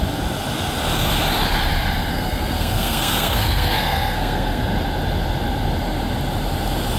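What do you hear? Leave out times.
Road traffic passing close by on a rain-wet road: about seven vehicles go past in turn, each one's tyre swish and engine swelling and fading.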